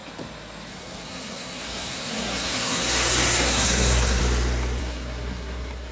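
A car driving past on a slushy, snow-covered road: engine hum and tyre hiss swell to a peak about three and a half seconds in, then fade away.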